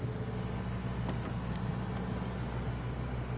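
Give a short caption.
Steady noise of a steam locomotive heard from inside its cab, with a constant low hum and a faint high whine and no exhaust beats.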